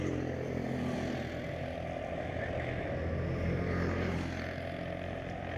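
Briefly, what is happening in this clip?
Go-kart engines running hard, their pitch rising and falling as the karts accelerate and slow through the corners.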